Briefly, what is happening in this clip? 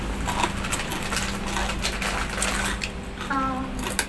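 Close eating sounds: quick, irregular crunches and mouth clicks of chewing.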